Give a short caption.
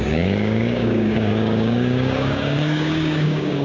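Engines of off-road 4x4 trucks revving hard under load in mud, pitch climbing and falling again and again. The sound comes in three separate takes, each cut off abruptly. The last take settles into a steady low running note with a couple of short revs.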